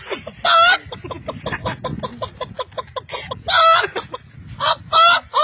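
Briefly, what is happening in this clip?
A man imitating a rooster with his voice: rapid clucking, a few short squawks.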